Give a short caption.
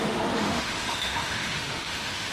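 Worm castings poured from a plastic bag and sprinkled over potted plants, giving a pattering like rain.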